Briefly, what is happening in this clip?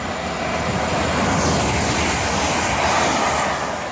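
GWR Class 387 Electrostar electric multiple unit passing at speed.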